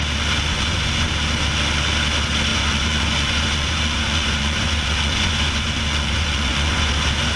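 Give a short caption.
Piper Pacer's piston engine and propeller running steadily in flight, a constant low drone under airflow noise rushing past a camera mounted outside on the wing strut.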